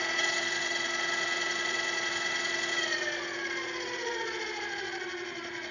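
OOYA radial arm drill press's geared spindle head running in reverse at 325 RPM with a steady gear whine. About two and a half seconds in, the whine begins to fall in pitch as the spindle winds down, and it stops suddenly near the end, leaving a steady electrical hum.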